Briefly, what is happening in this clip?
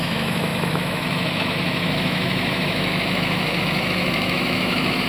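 Bobcat B900 backhoe loader's diesel engine running under changing load as the machine pushes brush and soil, its loudness rising and falling.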